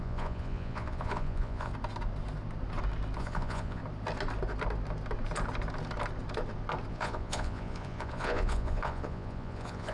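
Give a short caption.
Irregular light clicks, taps and rattles of hands handling the plastic housing, power cord and wiring of a Lindhaus HF6 canister vacuum being reassembled, over a steady low hum.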